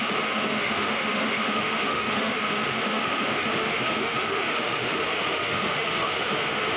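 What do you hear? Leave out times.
Komori sheet-fed offset printing press running, a steady loud mechanical clatter with a fast even rhythm.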